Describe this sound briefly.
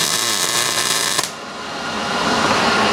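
MIG welder plug-welding the drilled holes in a new steel quarter panel.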